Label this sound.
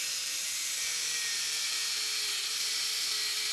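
electric drill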